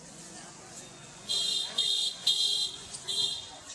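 A high-pitched vehicle horn honking four short times in quick succession, starting about one and a half seconds in, over a murmur of people's voices.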